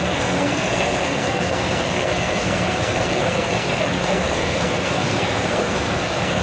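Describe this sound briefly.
Steady background hum and hiss with no changes.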